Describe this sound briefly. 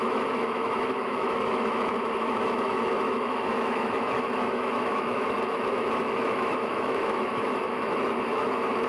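Bathroom exhaust fan running at a steady speed: an even whir with a constant hum that never changes.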